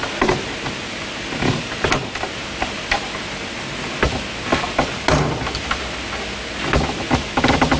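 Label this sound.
hand tool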